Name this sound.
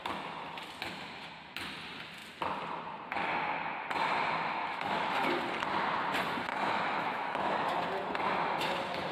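impacts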